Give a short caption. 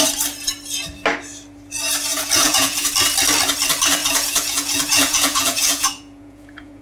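Wire whisk beating a milk-and-cream ice-cream base in a stainless steel saucepan, a fast scraping clatter of strokes against the pan in four bouts with short pauses between, as the base is heated toward 85 °C to pasteurise it. A steady low hum runs underneath.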